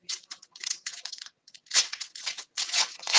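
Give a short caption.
Foil wrapper of an Upper Deck hockey card pack crinkling and tearing as it is peeled open by hand.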